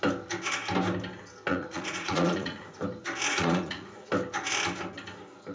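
Hand-lever pressure test pump being worked stroke after stroke, a run of clunks coming roughly every half second to second, as it forces water into a water line and builds up pressure for a leak test.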